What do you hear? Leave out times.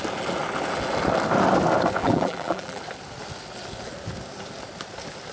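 CZEM Drill One electric dirt bike being ridden: its electric motor whining.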